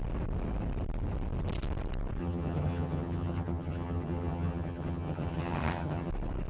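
Steady low rumble of road and engine noise inside a moving car, picked up by its dashcam, with two brief faint higher sounds about two seconds in and near the end.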